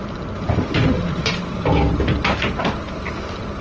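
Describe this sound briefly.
A louvered bifold closet door knocking and rattling as it is handled.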